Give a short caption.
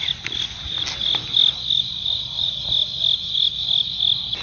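Crickets chirping in a steady, pulsing chorus at night.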